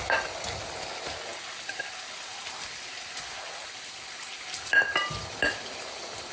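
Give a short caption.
A wooden spatula knocking against a white plate several times, with short ringing clinks, as cooked king prawns are scraped off it into a wok.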